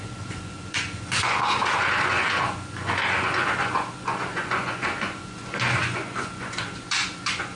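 Plastic ball-track cat toy knocked about by a kitten's paws: scattered clicks and knocks on the plastic, with a ball rattling round the track for about a second and a half starting a second in.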